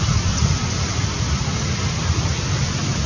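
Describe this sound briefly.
Steady outdoor noise: wind rumbling on the microphone, with a constant hiss.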